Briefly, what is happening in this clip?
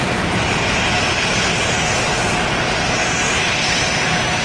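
Jet airliner engines running with a steady roar.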